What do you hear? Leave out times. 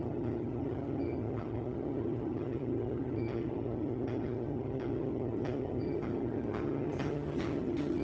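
Otis Elevonic traction elevator car travelling down the hoistway: a steady low rumble of the ride.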